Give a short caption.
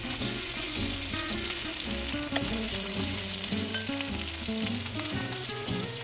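Whole yellowback sea bream and sliced garlic sizzling in hot oil in a pot, with a spatula stirring and scraping.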